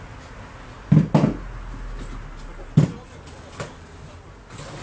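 A few sharp knocks of hard objects set down or picked up on a wooden work table: two close together about a second in, another about two seconds later, and a fainter one after that.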